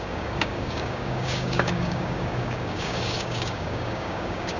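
A few sharp clicks and knocks from handling a collapsible plastic bucket and a slide-out van kitchen unit, with a brief rustle in the middle, over a steady low hum.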